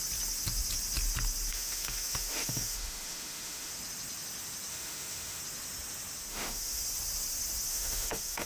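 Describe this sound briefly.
Steady high insect chirring with gusts of wind rumbling on the microphone. Scattered clinks of chopsticks against a steel bowl as vegetables are tossed in flour.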